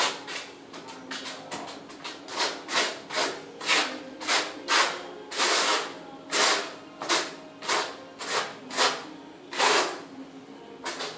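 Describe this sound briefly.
Notched trowel scraping tile adhesive across the back of a 60 x 60 cm polished tile as the adhesive is back-buttered and combed into ridges.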